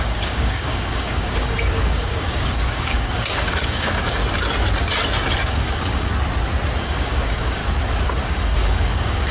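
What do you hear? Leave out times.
A cricket chirping steadily: short, high, evenly spaced chirps all at one pitch, over a constant low rumble, with a few faint clicks.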